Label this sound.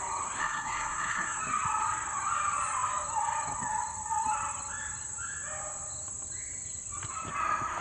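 beagle pack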